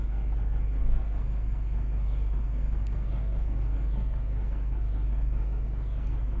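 Steady low rumble with a deep continuous hum underneath, and one slightly louder moment about a second in.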